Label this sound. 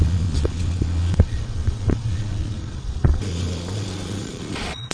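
cordless driver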